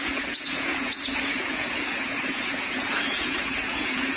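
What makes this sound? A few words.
stream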